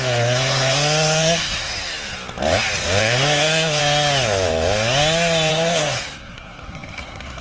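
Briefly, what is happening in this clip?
Petrol chainsaw running at high revs as it cuts into a tree trunk, its engine pitch dipping and recovering several times.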